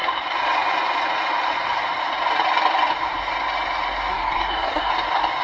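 Sound-fitted OO gauge Class 37 model diesel locomotive standing still with its DCC sound decoder playing a steady engine idle through the model's small speaker.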